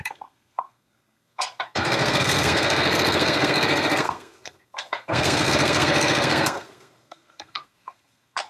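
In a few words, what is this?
sewing machine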